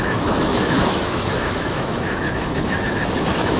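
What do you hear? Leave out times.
Sea surf breaking and washing up a sandy beach, a loud, steady rushing noise.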